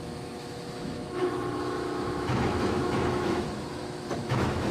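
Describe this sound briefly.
Cincinnati 230-ton CNC hydraulic press brake cycling through a bend sequence: a whine starts and stops in about five bursts as the ram and backgauge move.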